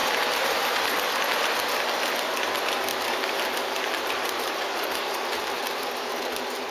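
O-gauge three-rail model train's passenger cars rolling past on the track: a steady rolling rumble with many small clicks from the wheels, slowly getting quieter as the train moves away.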